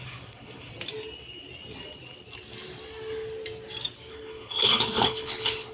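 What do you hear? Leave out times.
Metal kitchenware clattering: an aluminium pot.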